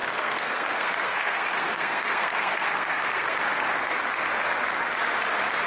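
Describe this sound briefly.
Audience applauding: steady, sustained hand-clapping by a seated crowd.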